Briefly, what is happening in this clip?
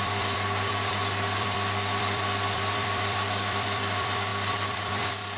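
Metal lathe running at a steady speed with the faceplate spinning while a large twist drill bores out the cast venturi of a model aircraft engine crankcase. It makes an even, steady hum with a constant whine above it.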